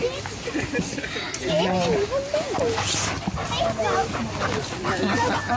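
Young dogs making short vocal sounds while play-fighting, over people's background chatter, with a single sharp tap about two and a half seconds in.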